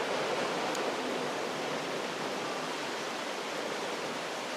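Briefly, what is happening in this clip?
Steady hiss of rain.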